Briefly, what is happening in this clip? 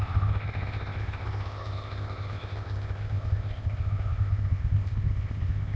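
Yamaha R15 single-cylinder motorcycle engine idling steadily, a low even rumble.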